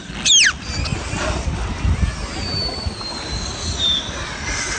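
Beluga whale calling with its head above water: two sharp, high chirps that sweep steeply down in pitch in the first second, then a long thin whistle that falls slowly. A low rumble of wind on the microphone and water lies under it.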